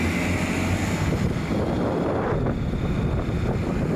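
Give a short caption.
Wind buffeting the microphone of a moving two-wheeler, over a steady rush of road and traffic noise.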